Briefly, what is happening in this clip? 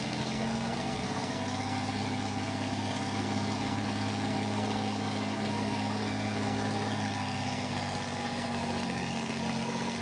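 Freshly built BMW 319 2.0-litre straight-six on a dyno, started for the first time.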